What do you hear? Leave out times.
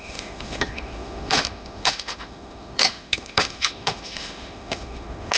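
A hatchet chopping at a thin upright wooden pole.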